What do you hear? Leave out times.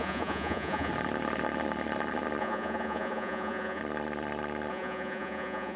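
Cessna 172's piston engine and propeller running at takeoff power during the takeoff roll, heard from inside the cabin as a steady loud drone.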